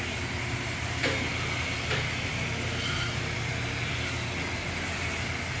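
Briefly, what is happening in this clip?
Self-serve car wash high-pressure spray wand hissing steadily as its water jet hits a car's bumper and side panels, over a steady low hum, with a few faint ticks.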